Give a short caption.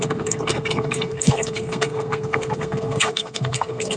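Close-miked eating: wet chewing, lip smacking and mouth clicks as rice and fried fish are eaten by hand, with fingers squishing through the food and a few sharper clicks. A steady faint hum runs underneath.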